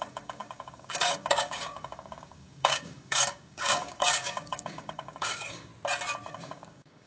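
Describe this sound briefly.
Metal spoon stirring and scraping in a metal frying pan.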